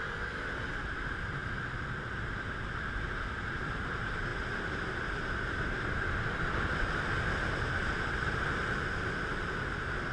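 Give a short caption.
A moving bike recorded from a mount on the bike: wind rumble on the microphone, with a steady high whine over it.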